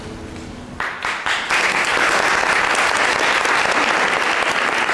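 Audience applause at the end of a live performance: a few scattered claps about a second in, then steady, full clapping from the whole room.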